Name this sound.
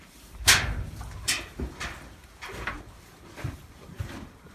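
horse trailer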